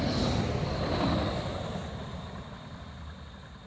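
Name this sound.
diesel railcar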